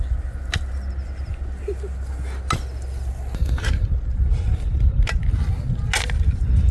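About five sharp knocks or chopping strikes at irregular intervals, the loudest nearly three seconds in, over a low rumble that grows louder in the second half.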